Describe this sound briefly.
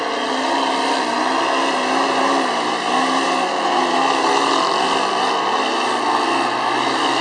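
Engines of several RC model aeroplanes buzzing overhead, their pitch rising and falling as the throttles are worked.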